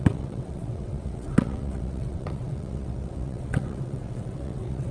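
A basketball bouncing on a concrete court: three sharp thuds, the first two about a second and a half apart and the third about two seconds later, over a steady low background rumble.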